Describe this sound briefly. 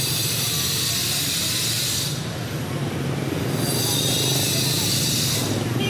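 Motorbike traffic passing along a city street, a steady low drone of small engines.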